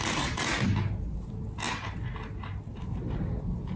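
Circular knitting needles and yarn being handled as a stitch is worked: a scratchy rustle with a sharp click in the first second, a single short tick a little before two seconds in, then only faint handling noise.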